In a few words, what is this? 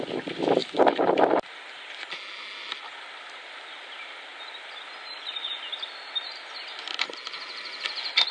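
wind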